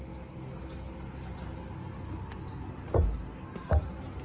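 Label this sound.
knock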